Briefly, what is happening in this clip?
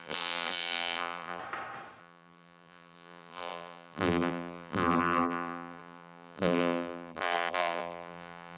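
Steel tire-mounting tools clanking against a steel backhoe wheel rim during manual tire mounting: about fifteen sharp metal strikes at irregular intervals, each ringing out briefly.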